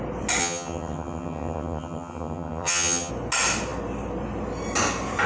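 A metal fork clinking against a metal cooking pot while greens are served out of it: five short, sharp clinks at uneven intervals.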